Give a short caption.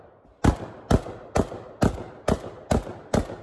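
Beretta 1301 Comp Pro 12-gauge semi-automatic shotgun firing ten rapid shots at steel targets.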